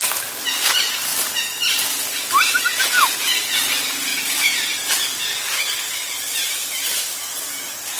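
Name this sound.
bird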